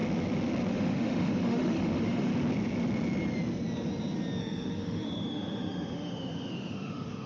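Tu-154 jet engines heard loud inside the cabin during the landing rollout, a roar over runway rumble. From about two and a half seconds in it eases off with several falling whines as the engines spool down.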